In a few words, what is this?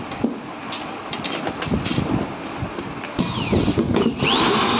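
cordless drill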